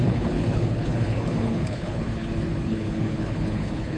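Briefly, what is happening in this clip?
Cabin noise of an MD-83 airliner rolling on the ground after landing: a loud, steady rumble of its engines and wheels.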